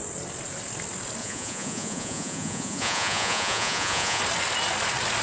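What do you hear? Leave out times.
Onion and capsicum masala gravy simmering in a pan.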